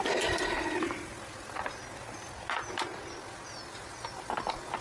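Plastic pillar trim pieces being handled: a brief scrape, then a few light clicks and taps.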